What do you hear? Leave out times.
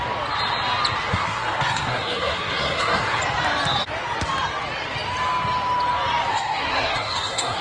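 Volleyball hall din: many overlapping voices and calls from players and spectators, with the repeated thuds of volleyballs being hit and bouncing.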